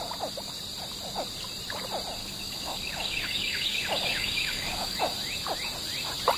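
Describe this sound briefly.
Swamp ambience.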